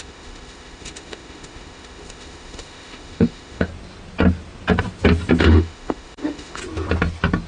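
Handling noise from a metal helmet: after a quiet start, a run of sharp knocks and clinks begins about three and a half seconds in as it is turned over in gloved hands and set down on a wooden workbench. The knocks stop shortly before the end.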